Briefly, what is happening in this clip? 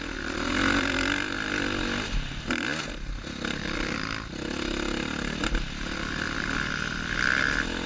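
2015 KTM 450 XC-F dirt bike's four-stroke single-cylinder engine running under load on a trail ride, its pitch rising and falling with the throttle, along with wind and rattling from the ride over rough ground.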